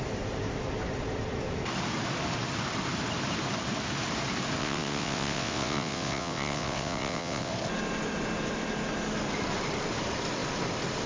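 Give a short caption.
John Deere 9500 combine at full throttle harvesting corn: a loud, steady mechanical noise from the engine and the corn head pulling in stalks.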